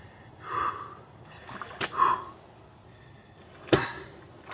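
A person puffing a few short, breathy exhalations while carrying a heavy fish, with a sharp knock about one and a half seconds in and a thump about three and a half seconds in.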